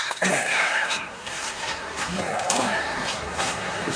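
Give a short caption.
Metal clicks and clinks of pliers working the spring-loaded retaining clips off a steel snow plow wing mount, over a steady low engine hum.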